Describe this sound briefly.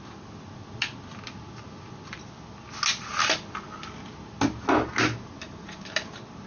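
Metal clicks and clacks from a Marushin AMT Automag gas blowback airsoft pistol being taken apart by hand as its slide and upper assembly are worked off the frame.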